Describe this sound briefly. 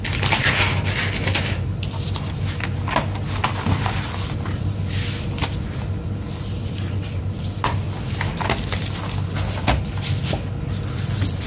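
Hands handling a CD box set's packaging: a clear plastic sleeve crinkling, cardboard and paper rustling and sliding, and scattered light knocks.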